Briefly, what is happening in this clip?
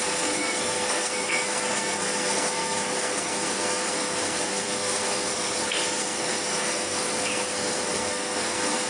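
Fiber laser marking machine deep-engraving a copper plate: a steady rasping hiss with a constant hum underneath and a few faint ticks.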